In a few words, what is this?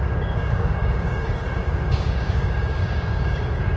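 diesel locomotive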